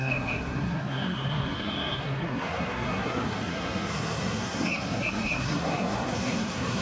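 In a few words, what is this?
whistle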